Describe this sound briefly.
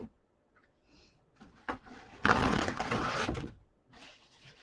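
A few light taps and clicks.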